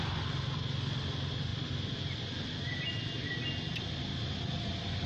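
Steady low hum of outdoor background noise, like a distant motor, with a faint brief high chirp about two and a half seconds in and a single small click a second later.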